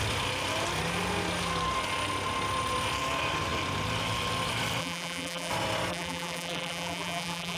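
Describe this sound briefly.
Off-road race vehicle engines running, with the pitch rising and falling as the engines rev, as a buggy works through deep mud.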